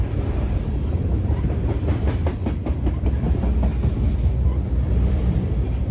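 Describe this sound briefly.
A train rolling past: a steady rumble of wheels on rail, with groups of sharp clicks as the wheels cross rail joints.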